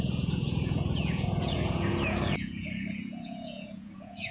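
Birds chirping in short falling notes, joined by repeated lower notes in the second half. A loud low rumbling noise runs under them and cuts off suddenly about two and a half seconds in.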